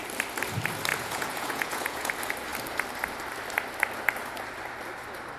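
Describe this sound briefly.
Audience applauding, with a few sharp claps close by standing out above the rest.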